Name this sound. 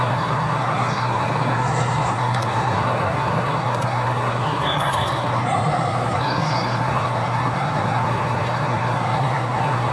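motor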